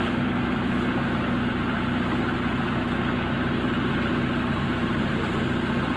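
A small 5 V DC motor taken from an old CD drive, spinning a large metal pulley through thin rubber belts, whirring steadily with a constant hum.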